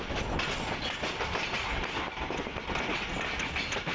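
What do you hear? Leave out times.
Wheels of a moving passenger coach on the rails, with a steady rumble and a running clickety-clack of wheel clicks over rail joints and points, heard from the coach's open window.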